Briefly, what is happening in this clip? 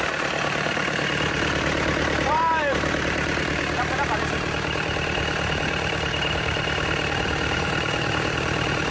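FAW 498 four-cylinder turbo-diesel engine idling steadily on a test stand during a test run.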